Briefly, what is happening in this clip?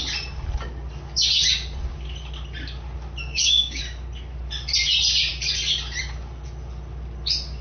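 Fischer's lovebirds chattering with shrill, high-pitched squawks in near-continuous bursts broken by short pauses, over a steady low hum.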